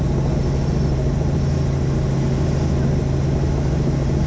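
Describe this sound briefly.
Helicopter in flight: the engine and rotors give a loud, steady drone with a strong low hum held at one pitch.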